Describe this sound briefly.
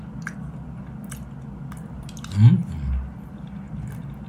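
Chewing rice and ham, with light clicks of a plastic spoon and fork against a plastic food container, over a steady low hum.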